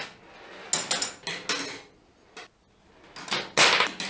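Clicks and clatter of Makeway magnetic marble-run parts, plastic holders and rails, being handled and snapped onto the metal board: a few sharp clicks about a second in, a pause, then a denser clatter near the end.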